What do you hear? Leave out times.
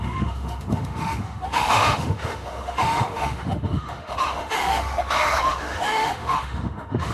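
Layer hens clucking.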